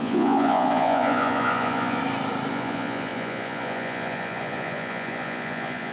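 An engine-driven vehicle going by, loudest about a second in and then slowly fading.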